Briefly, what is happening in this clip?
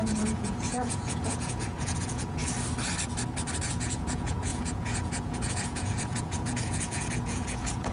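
Felt-tip marker writing on a flip-chart paper pad: a faint run of quick, short scratchy strokes.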